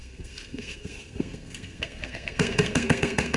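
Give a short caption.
Airsoft rifle shots.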